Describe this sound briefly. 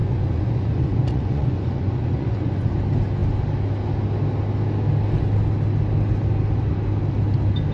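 Car driving, heard from inside the cabin: a steady low engine and road hum.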